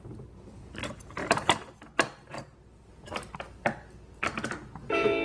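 Hard plastic toy pieces clicking and knocking together in irregular bursts as a toddler handles a toy food play set. A tune of plucked-sounding notes starts near the end.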